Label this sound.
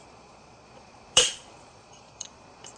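flintknapping strike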